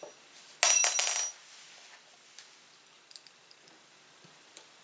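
Small steel screws dropped together, giving one brief jingling clink with a ringing metallic tone about half a second in. A few faint clicks follow.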